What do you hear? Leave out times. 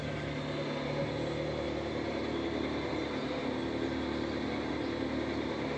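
Animal feed mixer machine running steadily under load, its drive and mixing paddles making a loud continuous machine hum with several held tones.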